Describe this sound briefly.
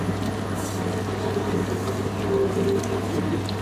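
Commercial spiral dough mixer running with a steady motor hum as its spiral hook kneads a large batch of bread dough.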